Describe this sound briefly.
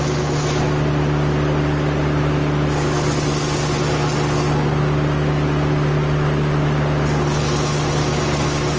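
Electric arc welding in short runs.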